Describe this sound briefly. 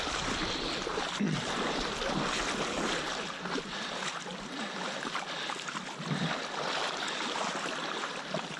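Fast river current rushing and sloshing around a wading angler's legs: a steady watery rush.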